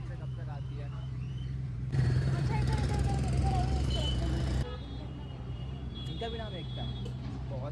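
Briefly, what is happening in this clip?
Voices talking over steady street noise with a low hum.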